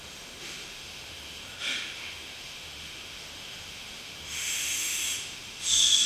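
Hard, noisy breathing of a person recovering from exertion: a short breath about two seconds in, a longer breath near the five-second mark, and a louder, sharper breath about six seconds in.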